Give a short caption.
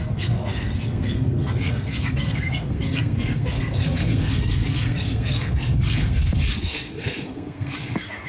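A flock of parrots squawking and chattering nonstop in palm trees, over a low rumble.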